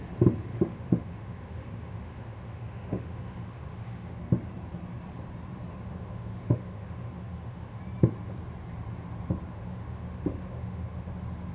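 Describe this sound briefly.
Distant aerial firework shells bursting as dull booms.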